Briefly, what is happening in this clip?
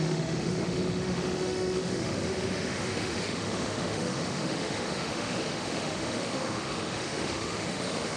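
Boeing 747-400D's General Electric CF6-80C2 turbofans running steadily during pushback, giving a continuous rush of jet noise with a thin high whine on top.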